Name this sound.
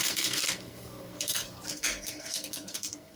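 food handling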